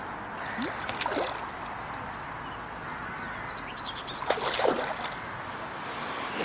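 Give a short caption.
Water splashing and sloshing in short bursts, about ten of them, spread irregularly through the stretch: a large hooked fish thrashing at the surface as it is played and brought to the net. A few faint bird chirps come between the splashes.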